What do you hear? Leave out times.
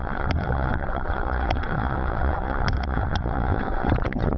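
Sea water rushing and splashing right against a GoPro camera's housing as a surfer paddles through whitewater, with sharp splash ticks scattered throughout.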